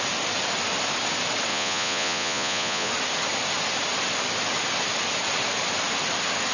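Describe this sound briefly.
Small waterfall cascading over rocks.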